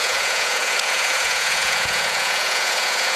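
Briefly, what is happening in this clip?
John Deere LA130 lawn tractor's engine idling steadily on its first run after sitting outside all winter, running well on non-ethanol gas. Wind noise on the microphone throughout.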